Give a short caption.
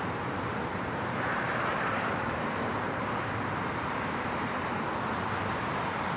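Steady freeway traffic noise.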